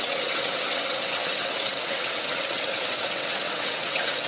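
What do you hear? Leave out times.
Water rushing steadily into a Maytag Neptune front-load washer through its dispenser as the inlet valve fills it during the service-test fill step.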